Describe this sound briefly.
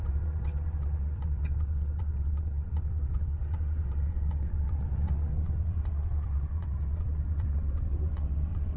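Low, steady rumble of a Ford F-150 pickup's running engine and road noise, heard inside the cab while driving slowly.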